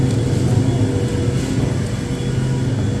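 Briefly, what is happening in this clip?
Steady low machinery hum of supermarket refrigeration and ventilation, swelling and easing slightly.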